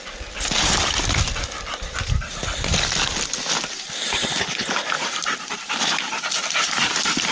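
Hunting dogs panting at close range, with scattered clicks of stones and rustling as they move over loose rock; a low rumble runs through the first three seconds.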